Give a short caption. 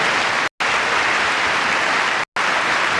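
Indoor crowd applauding steadily after a tennis point.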